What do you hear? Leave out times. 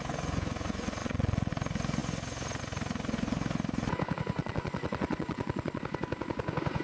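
Helicopter rotors and turbine engines running.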